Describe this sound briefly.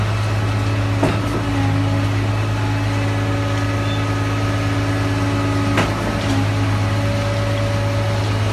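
An engine running steadily at constant speed, a low even hum.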